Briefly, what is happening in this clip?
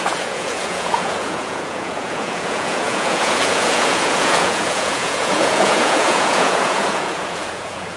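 Waves washing against the shore.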